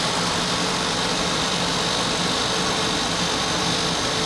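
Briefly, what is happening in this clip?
Kesser 7000 BTU portable air conditioner running on low fan speed: a steady rush of air with a low hum.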